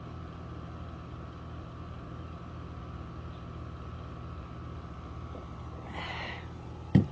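A steady low mechanical hum throughout. Near the end there is a brief rustle, then a single sharp knock as a stainless drink tumbler is set against weathered wooden boards.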